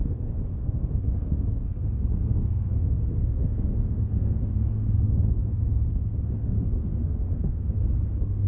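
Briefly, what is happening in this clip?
Kit car's engine and exhaust running as a steady low drone while it drives along, with wind buffeting the microphone.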